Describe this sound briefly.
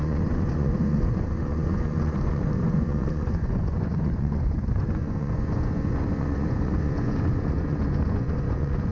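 Riding a small scooter, with heavy wind buffeting on the microphone over a steady hum from the scooter's motor.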